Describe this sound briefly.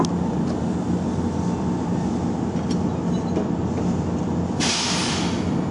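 Yoro Railway 620 series electric train at a standstill or crawl in the depot, its on-board equipment humming steadily.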